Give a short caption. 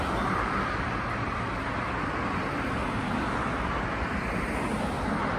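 Road traffic on a wide city street.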